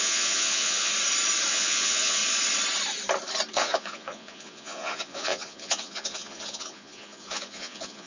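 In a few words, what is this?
heat gun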